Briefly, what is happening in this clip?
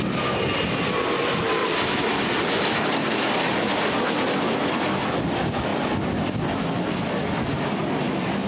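Navy jet fighter's engines roaring as it flies past.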